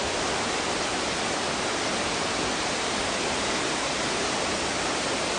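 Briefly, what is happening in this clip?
Shallow creek water flowing steadily over stones, an even rush of moving water.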